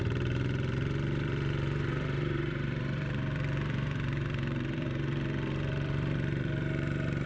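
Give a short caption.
Two-wheel walking tractor's single-cylinder diesel engine running under load as it hauls a sack-laden trailer through deep mud.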